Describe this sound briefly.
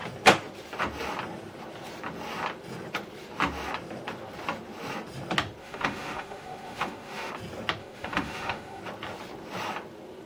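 Sewer-camera push cable being hauled back out of the drain line by hand: irregular rubbing, sliding and clicking as the rod runs back through the cleanout.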